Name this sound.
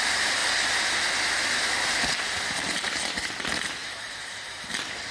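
fireworks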